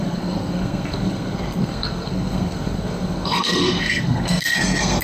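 Close-up eating noises from a person eating noodles with a fork. It is mostly quiet at first, then about three and a half seconds in comes a short run of wet mouth clicks and smacks with light clinks.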